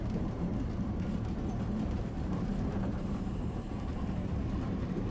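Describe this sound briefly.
Steady low rumble of a vehicle in motion, with no distinct knocks or signals standing out.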